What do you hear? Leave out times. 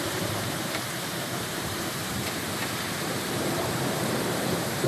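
Heavy rain pouring steadily in a thunderstorm.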